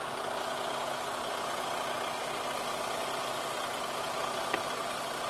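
Semi truck's diesel engine idling with a steady hum. There is one short click near the end, from the plastic washer-fluid cap being handled.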